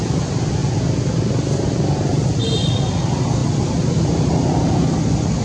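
A steady low rumbling noise with no breaks, and a brief high chirp about two and a half seconds in.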